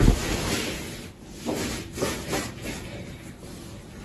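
A soft thump just after the start, then a few faint rustles and light taps: bare hands, knees and feet moving on a rug as a gymnast kicks up into a headstand.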